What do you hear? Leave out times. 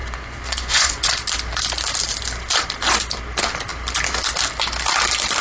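Wrapper of a 2021 Series 1 baseball card hobby pack being torn open and crinkled by hand, with quick irregular crackles.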